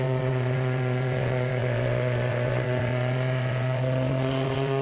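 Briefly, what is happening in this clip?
The engine and propeller of an Extra 260 radio-controlled model aerobatic plane, heard from on board. The engine runs steadily.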